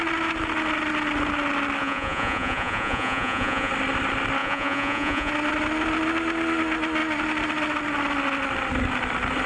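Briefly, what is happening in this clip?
Racing superbike engine held at high revs, its pitch rising and falling slowly through the corners, with a few quick dips in pitch as it shifts gear. Heavy wind rush on the bike-mounted microphone runs under it.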